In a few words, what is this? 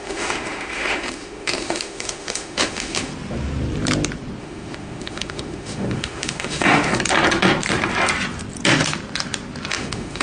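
plastic bag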